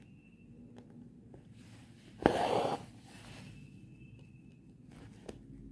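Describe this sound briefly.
Doubled embroidery thread drawn through fabric stretched in an embroidery hoop, one stitch at a time.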